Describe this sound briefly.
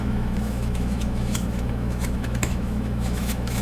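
Baseball trading cards flipped through by hand one at a time: faint, irregular soft clicks and slides of card against card, over a steady low hum.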